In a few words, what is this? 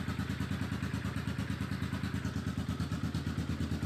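motorcycle engine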